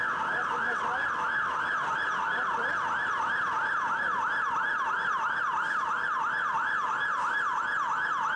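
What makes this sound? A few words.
emergency siren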